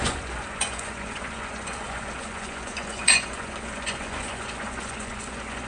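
Metal spoon clinking and scraping against a ceramic plate of coconut cream a few times, the sharpest clink about three seconds in, over the steady hiss of a pot of fish in coconut milk simmering on the stove.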